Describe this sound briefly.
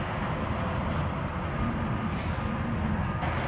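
Steady drone of a running truck engine, the bucket truck's engine kept running under the raised aerial bucket.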